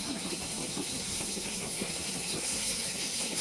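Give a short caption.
Economy-premium passenger coaches of a train rolling past close by: a steady rumble of steel wheels on the rails with rapid, continual clatter.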